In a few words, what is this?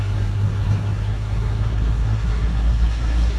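engine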